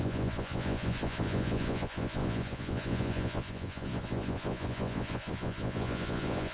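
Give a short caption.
KDE Direct XF-series brushless multirotor motor, driven by its matched XF ESC, spinning up with a rising whine.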